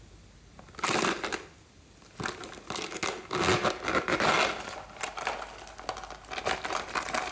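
Clicks, taps and light clinks of a plastic compact case with a metal clasp being handled and opened over a glass bowl. The sound comes in irregular clusters starting about a second in, with a brief high ring near the start, and stops a second before the end.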